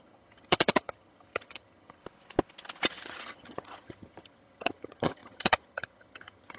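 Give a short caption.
Irregular clicks, knocks and clatter of CV joint parts and axle shafts being handled and fitted together on a wooden workbench, some in quick runs of several clicks.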